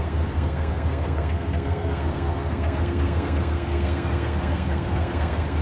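A steady low mechanical drone with a constant hum, like a machine or engine running at an even speed.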